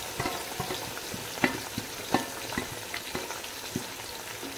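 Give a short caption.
Sliced onions sizzling in hot oil in an aluminium pot, a steady hiss with irregular sharp clicks and knocks as a wooden spatula stirs them.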